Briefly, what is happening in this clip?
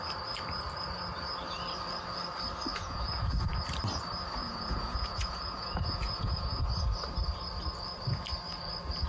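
Meadow insects trilling steadily in a high, fast-pulsing chorus.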